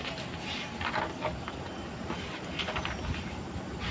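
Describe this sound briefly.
Sheets of paper rustling as they are handled and turned over, in several short rustles, over a steady high-pitched trill in the background.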